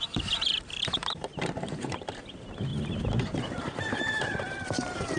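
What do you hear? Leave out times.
Wyandotte bantam chicks peeping in a cardboard box as it is carried, with bumps and knocks from the handling.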